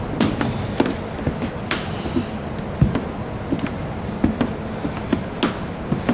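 Footsteps on a smooth hard floor: a series of sharp, slightly irregular taps and knocks, about two a second.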